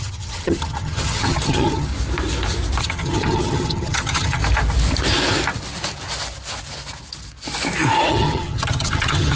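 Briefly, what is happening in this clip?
Hands fitting a new plastic intercooler sensor into its port on a van's intercooler.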